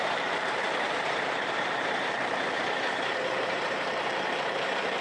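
A Kenworth semi-truck's diesel engine running steadily, heard as an even noise with no sudden events.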